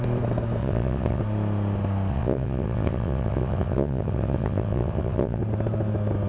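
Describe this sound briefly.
Yamaha MT-09 inline-three engine, fitted with an aftermarket exhaust, accelerating hard through several upshifts: the revs climb and drop sharply at each shift.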